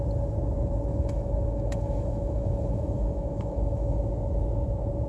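Steady low rumble with an even hum inside a car's cabin, with a few faint ticks.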